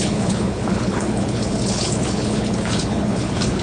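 Spatula scraping a moist chicken pie filling out of a mixing bowl into a pie crust: soft wet scrapes and plops with a few faint clicks, over a low steady hum.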